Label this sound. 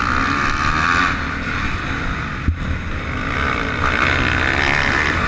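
dirt bike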